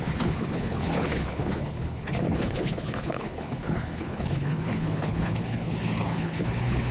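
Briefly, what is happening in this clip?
Vehicle engine running, heard from inside the cabin while driving through slush and mud; it revs up and eases off several times. Scattered knocks from bumps along the way.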